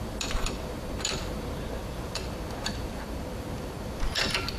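Scattered light metallic clicks and taps of hand tools, an Allen key and an open-ended spanner, on the timing-belt tensioner of a Ford 1.8 16v DOHC engine as the tensioner is set back against its spring and the nut is tightened, over a steady low hum.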